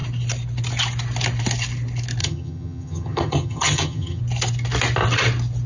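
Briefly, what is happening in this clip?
Thin PLA brim being peeled off 3D-printed plastic parts by hand: scattered small clicks and crackles as the strips tear away, over a low steady hum.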